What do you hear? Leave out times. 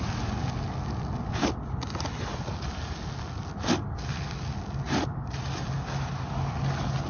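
Thick, textured slime being pressed flat and kneaded by hand.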